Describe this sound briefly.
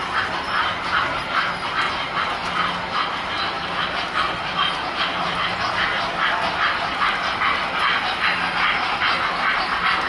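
Ives tinplate model trains running on metal three-rail track: a steady hum and rumble of the motors and wheels, with regular clicking of the wheels over the rail joints.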